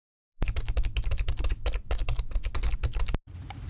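Computer keyboard typing, a quick run of key clicks lasting about three seconds, as if a query is typed into a search box. Just before the end, a faint low swell begins.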